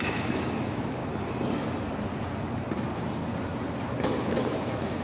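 Tennis balls struck with rackets and bouncing on a hard court: a few sharp pops, one just after the start, one about two and a half seconds in and a quick cluster near the end, over a steady low rumble of background noise.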